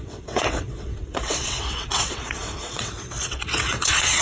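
Paper page of a picture book being handled and turned by hand, rustling softly, with a sharp click about half a second in and louder rustling near the end.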